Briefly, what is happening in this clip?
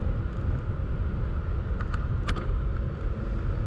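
Street noise heard from a bicycle riding through city traffic: a loud, steady low rumble with motor vehicles in the background and scattered sharp clicks and knocks.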